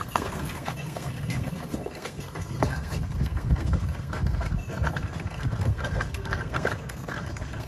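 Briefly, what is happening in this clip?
Hooves of a two-horse team clip-clopping on a dirt track as they pull a cart, over a steady low rumble.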